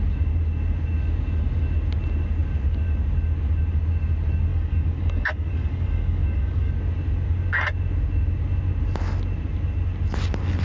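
Freight train cars rolling past at a road crossing: a steady low rumble, with two brief squeals a little past the middle and a few clicks near the end.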